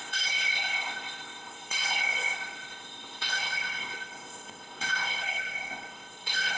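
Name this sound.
locomotive bell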